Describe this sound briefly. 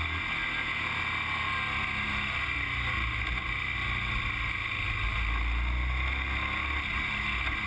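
Steady, loud wind and road noise of a moving vehicle.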